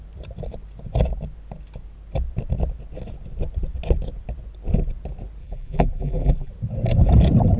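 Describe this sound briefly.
Hand scraper scraping marine growth off a boat hull underwater: quick scratchy strokes and clicks.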